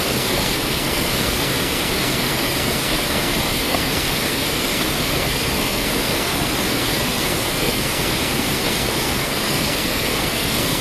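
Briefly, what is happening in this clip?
Waterfall rushing over rocks: a steady, even noise of falling water with no change in level.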